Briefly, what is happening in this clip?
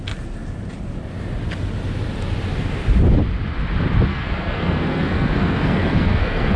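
Wind blowing across the camera microphone.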